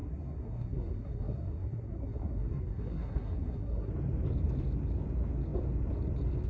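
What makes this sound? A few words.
vehicle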